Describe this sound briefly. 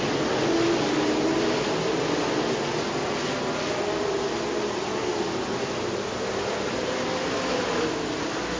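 Several dirt-track stock car engines racing around the oval together, a steady drone whose pitch wavers up and down as the cars come through the turns and accelerate down the straights.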